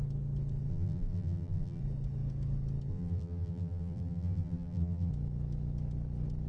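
Harley-Davidson Road Glide's V-twin engine running steadily at cruising speed, heard from the rider's seat.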